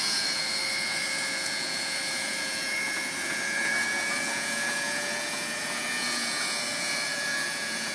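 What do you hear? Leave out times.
Excavator-mounted hydraulic flail mower spinning and cutting grass, a steady whine over the Doosan DX225LC excavator's diesel engine.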